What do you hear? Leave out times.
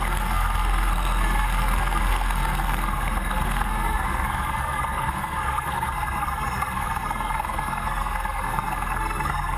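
Piper J3 Cub's Continental C-90 air-cooled flat-four engine running steadily at low taxi power, turning the propeller.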